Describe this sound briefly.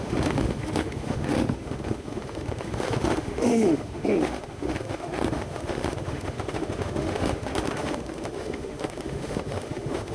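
Motorcycle riding over a rough gravel road, heard from on the bike: wind buffeting the microphone and the rumble of the ride, with frequent knocks and rattles as the bike jolts over stones.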